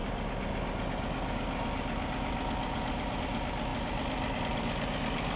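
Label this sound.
excavator engine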